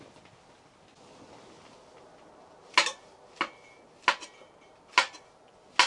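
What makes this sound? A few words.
knocking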